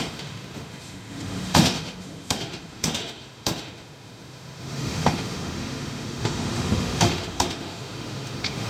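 Heavy meat cleaver chopping boneless chicken on a wooden log chopping block: about ten sharp, irregular chops, the loudest about one and a half seconds in, over a steady low background hum.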